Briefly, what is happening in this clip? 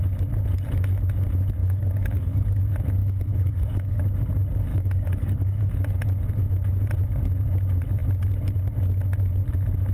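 Bicycle rolling over a brick-paved street, heard through a seat-post-mounted GoPro Hero 2: a loud, steady low rumble with a constant fine rattle from the bricks.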